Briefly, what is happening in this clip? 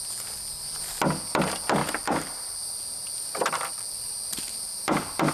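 Hammer blows knocking dried mortar off the underside of a plastic shower base.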